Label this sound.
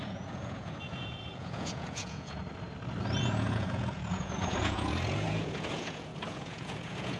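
road traffic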